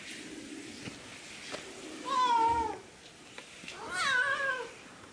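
A Siamese cat gives two loud, drawn-out meows a little under two seconds apart. The first falls in pitch; the second rises and then falls.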